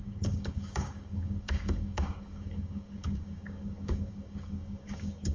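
Typing on a computer keyboard: a dozen or so irregular keystrokes, some in quick pairs, over a steady low hum.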